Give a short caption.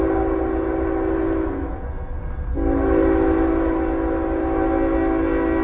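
Multi-chime air horn of a CSX diesel freight locomotive sounding a series of long blasts.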